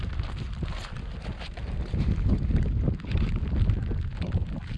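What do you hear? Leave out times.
Wind buffeting the microphone as a gusty low rumble, mixed with crackling rustles of a plastic rain poncho and bag close by.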